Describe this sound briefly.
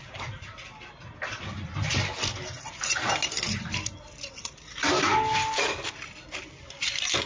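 Miniature stainless steel toy pans and a skimmer clinking as they are handled and set down on concrete.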